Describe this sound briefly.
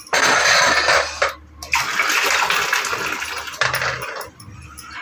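Cooking water poured off boiled cluster figs from a pressure cooker through a metal mesh strainer, splashing in two pours with a short break between them, after a couple of light clinks.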